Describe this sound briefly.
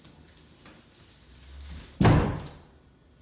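Heels banging against an interior door as a person kicks up into a handstand against it.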